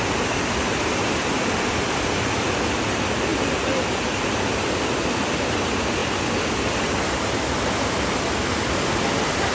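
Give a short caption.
Fast river rapids rushing over boulders and through a bamboo fish-trap weir: a steady, unbroken noise of white water.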